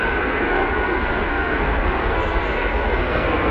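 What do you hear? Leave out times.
Jet airliner's engines running close by: a steady roar with a high whine that drifts slightly in pitch.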